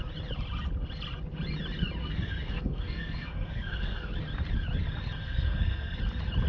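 Fishing reel being cranked to bring in a hooked trout, a whirring whine that wavers up and down in pitch, over wind rumbling on the microphone.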